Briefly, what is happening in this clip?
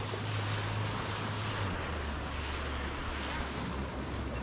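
Outboard motor of a small boat running steadily under way through river rapids.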